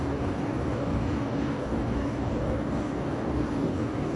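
PET bottle label remover machine running: a steady mechanical rumble with a constant hum.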